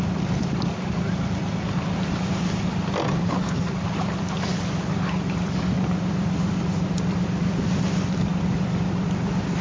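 Steady low rumble of a boat's engine running, with wind on the microphone; a brief knock about three seconds in.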